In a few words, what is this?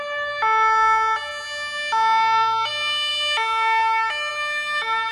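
siren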